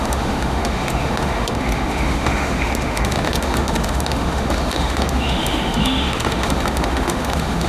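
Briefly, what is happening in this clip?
Steady rain, with irregular sharp knocks of heavier drops hitting a wooden play tunnel.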